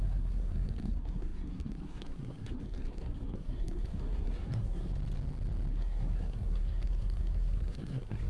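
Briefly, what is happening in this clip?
Loud, steady low rumble of a moving vehicle heard from inside it on a highway: road and engine noise, with fainter engine tones coming and going.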